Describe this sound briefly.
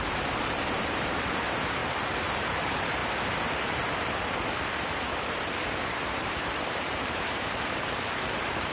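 Firecrackers going off in a dense, continuous crackle so fast that the reports blur into a steady hiss.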